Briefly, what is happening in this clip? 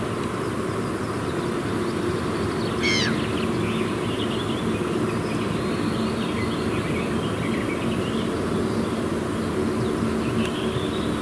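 Birds calling now and then, short chirps scattered over a steady low background rumble.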